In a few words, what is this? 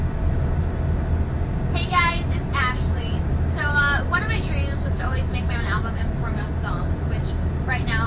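voice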